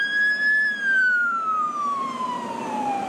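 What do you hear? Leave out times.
Fire engine running with a steady low hum.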